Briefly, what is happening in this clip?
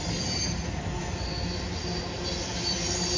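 Freight cars of a long mixed freight train rolling past on a curve: a steady rumble and clatter of steel wheels on rail, with high wheel squeal that comes and goes.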